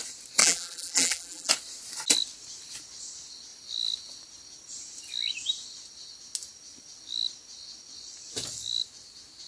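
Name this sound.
chopping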